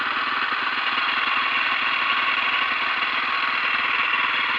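Dirt bike engine idling steadily.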